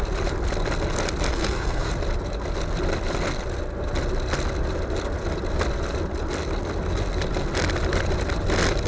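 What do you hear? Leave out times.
Car engine running and tyre noise on the road, heard from inside the cabin while driving.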